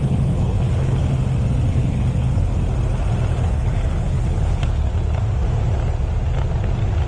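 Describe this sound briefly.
Cockpit sound of a P-40 Warhawk's V-12 engine and propeller running at low power through the landing: a steady, heavy low drone.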